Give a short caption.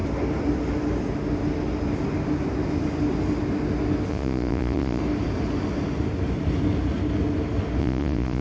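MTR M-Train metro car running, heard from inside the passenger car: a steady low rumble with a constant two-note hum from the train's equipment.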